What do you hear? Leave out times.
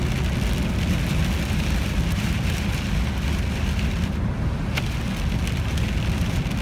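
Steady road rumble and rain noise inside a car driving on a wet road, rain spattering the windscreen.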